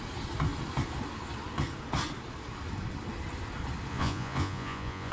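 The E001 series Train Suite Shiki-shima passing at slow speed: a steady low rumble with sharp clicks, mostly in pairs, as its wheels cross rail joints.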